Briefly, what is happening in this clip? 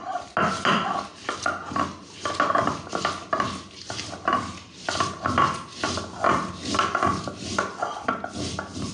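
Dried red chillies being crushed on a sil-batta: a cylindrical grinding stone rolled and rubbed back and forth over a flat pitted stone slab in quick, regular scraping strokes. A couple of knocks come first.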